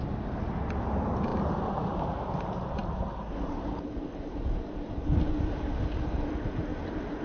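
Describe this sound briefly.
Wind buffeting the microphone and road noise from a touring bicycle riding along a road.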